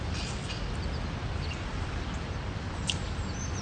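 Outdoor ambience: a steady low rumble, with faint high bird chirps near the end.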